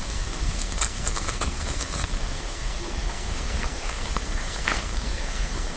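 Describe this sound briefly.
Puppies moving about and chewing: faint scattered clicks and rustles over a low rumble.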